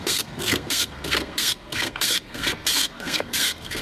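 Block of ice scraped back and forth across the blade of a wooden hand ice shaver, a rasping stroke about three times a second as it shaves ice.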